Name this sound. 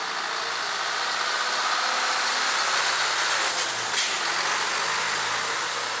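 truck engine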